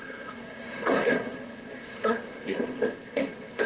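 A handful of sharp knocks and taps, irregularly spaced, starting about a second in.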